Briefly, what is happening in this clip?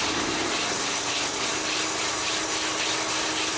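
A band sawmill cutting through a log.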